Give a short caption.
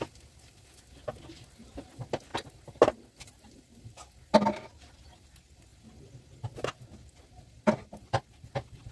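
Irregular clinks, taps and scrapes of a steel spoon and utensils against a cast-iron tawa on a gas stove while a paratha cooks, with a few louder knocks.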